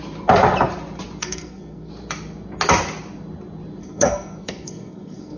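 Clinks and knocks of kitchen items being handled on a countertop, a glass jar and a spoon among them: about seven separate strikes, the loudest about half a second in.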